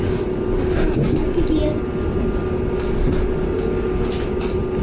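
Cabin of a LiAZ-6274 electric bus under way: a steady hum at one pitch over low road rumble, with light rattles and clicks from the body.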